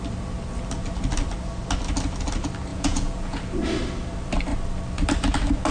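Typing on a computer keyboard: scattered, irregular keystrokes as a typo is deleted and the line retyped.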